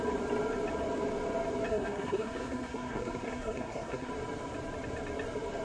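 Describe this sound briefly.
Water-powered stone flour mill (gharat) running, its upper millstone turning and grinding maize fed from the hopper: a steady hum with faint light ticks.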